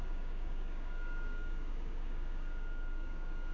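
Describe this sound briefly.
Scania N250UD double-decker's engine idling, a steady low rumble with a constant high-pitched whine on top.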